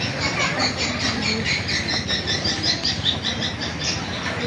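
High-pitched chirping of small animals, a quick, steady run of short calls.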